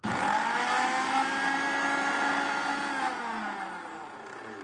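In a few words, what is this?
blender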